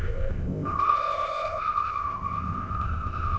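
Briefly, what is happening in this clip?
BMW drift car's engine heard from inside the cabin, revving up and down repeatedly as the car is drifted. The tyres squeal as it slides.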